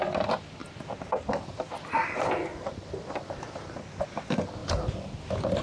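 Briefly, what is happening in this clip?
Scattered small clicks, taps and rubbing of a clear plastic hose being fed by hand through a drilled hole beside a water heater's drain fittings.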